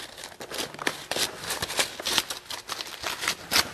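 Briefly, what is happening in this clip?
Heavy paper wrapping crinkling and tearing as a packaged part is unwrapped from a cardboard box, in irregular rustles. A few sharp knocks break in.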